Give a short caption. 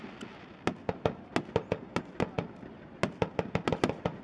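Fireworks display.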